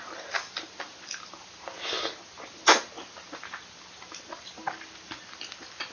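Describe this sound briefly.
A person slurping rice noodles in broth and chewing them.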